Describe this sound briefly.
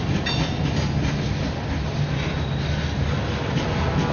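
Freight cars of a mixed freight train, mostly hopper cars, rolling steadily past: a constant rumble of steel wheels on rail with clickety-clack over the rail joints.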